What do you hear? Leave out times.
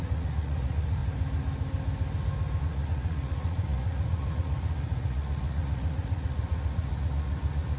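Amtrak GE Genesis diesel locomotive running while it stands at the platform, a steady low engine drone.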